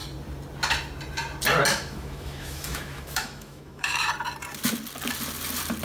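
A metal spoon scraping and clinking on a plate as leftovers are scraped into a kitchen bin, in separate clicks and short scrapes, with knocks from the bin's metal lid near the end.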